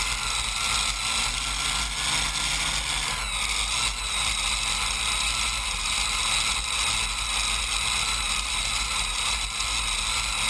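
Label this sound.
tractor engine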